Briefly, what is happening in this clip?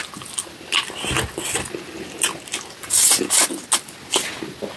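Close-up eating sounds of a man chewing rice eaten by hand: wet chewing and lip smacks with many short, sharp mouth clicks.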